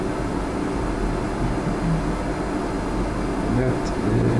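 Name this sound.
room noise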